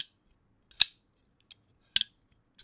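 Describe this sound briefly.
Large Eafengrow frame-lock folding knife on ceramic bearings being flipped open and shut.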